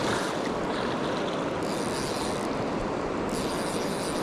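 Steady rush of river water flowing over rocks, with a brighter hiss that swells twice.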